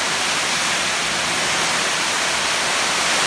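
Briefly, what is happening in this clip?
Heavy typhoon rain and strong wind: a steady rush of downpour.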